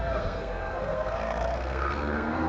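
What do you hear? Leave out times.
A motor vehicle's engine running steadily with a low rumble.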